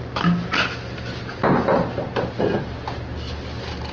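A series of light clicks and knocks from a water bottle and glassware being handled on a countertop. The loudest knock comes about one and a half seconds in, and a few softer ones follow.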